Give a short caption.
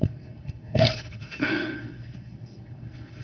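A few sharp clicks and knocks from a plastic syringe and oil bottle being handled while the syringe is refilled with gear oil.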